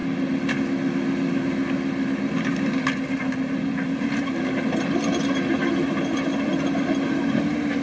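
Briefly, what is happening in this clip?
Kobelco SK045 mini excavator's diesel engine running steadily, its pitch dipping slightly now and then as the arm and bucket work. A few sharp knocks or clanks cut through.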